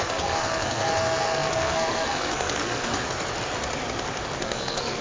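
O-scale model freight train rolling along metal track, its wheels and cars making a steady rattle with many small clicks.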